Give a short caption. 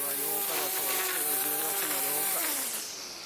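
Corded electric string trimmer running, its motor whine wavering and dipping in pitch again and again as the spinning line bites into the grass.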